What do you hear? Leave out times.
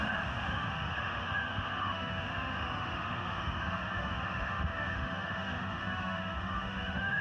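New Holland T7.270 tractor working in the field, pulling a Kuhn power-harrow combination drill; its six-cylinder diesel engine runs steadily under load, a low engine drone with a steady higher whirr above it.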